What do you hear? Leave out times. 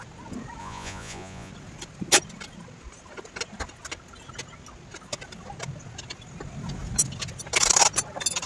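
Hand tools and small metal parts clicking and clinking at a motorcycle handlebar during work on the front brake master cylinder.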